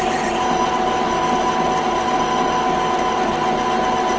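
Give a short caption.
Metal lathe running steadily under power feed while a small boring bar cuts inside the part: an even machine whine of several steady tones.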